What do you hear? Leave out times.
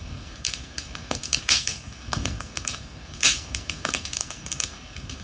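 Wood campfire crackling, with irregular sharp pops and snaps, some louder than others.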